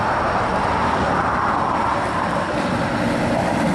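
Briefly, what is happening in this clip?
A vehicle passing by.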